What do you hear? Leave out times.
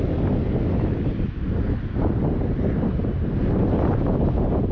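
Wind buffeting the microphone: a loud, gusting rumble that rises and falls without a break.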